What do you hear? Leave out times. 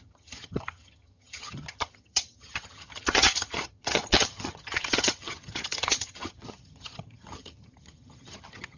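Thick clay slime being squeezed, folded and pressed by hand, giving irregular clusters of sharp pops and crackles as trapped air bubbles burst, with brief pauses between handfuls.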